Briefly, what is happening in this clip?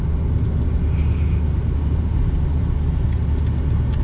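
Steady low rumble of a pickup truck driving along a road, engine and tyre noise heard from inside the cab.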